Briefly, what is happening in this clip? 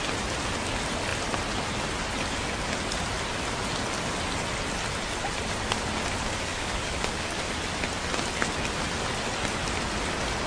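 Steady gentle rain falling, with scattered drop ticks.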